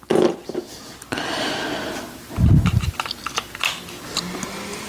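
Light plastic clicks and taps as a power adapter's small prong plug is handled and set into a molded box tray, with a brief scraping rustle and a dull thump about midway.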